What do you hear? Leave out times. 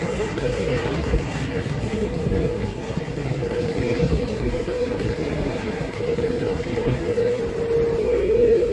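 Jet engines of a Boeing 787 at low taxi power, heard from a distance.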